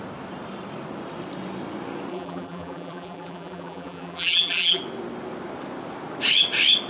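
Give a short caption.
Small songbird giving short, sharp calls in quick clusters.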